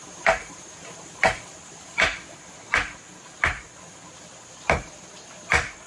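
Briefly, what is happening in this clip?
Hammer blows on the top of a wooden stake, driving it into the ground.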